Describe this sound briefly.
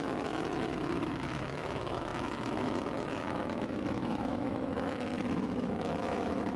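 Delta II rocket climbing after liftoff, its main engine and strap-on solid boosters heard from a distance as a loud, steady, unbroken rumble.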